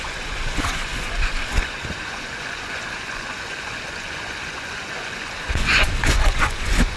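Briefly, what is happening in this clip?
Shallow river water flowing steadily over rocks.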